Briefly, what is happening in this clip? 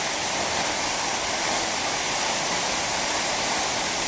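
Waterfall.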